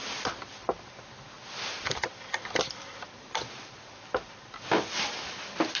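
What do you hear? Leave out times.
Irregular sharp clicks and taps, about a dozen.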